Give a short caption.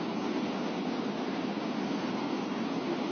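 Water gushing from a row of large pump-house outlet pipes into a concrete channel: a steady, loud rush of falling water.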